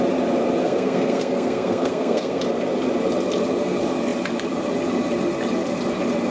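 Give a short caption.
A cooked mud crab being rinsed and pulled apart by hand in a basin of water, with small splashes and scattered sharp shell clicks, over a steady kitchen hum.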